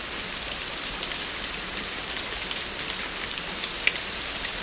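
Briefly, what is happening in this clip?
A steady, even hiss sprinkled with many small scattered ticks, like rain on a surface.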